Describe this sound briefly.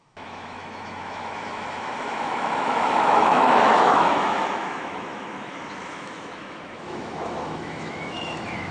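BMW 6 Series Coupé (F13) driving past.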